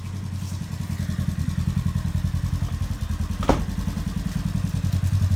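Polaris General XP side-by-side's twin-cylinder engine idling with an even, rapid pulse, getting a little louder toward the end. A single sharp click about three and a half seconds in.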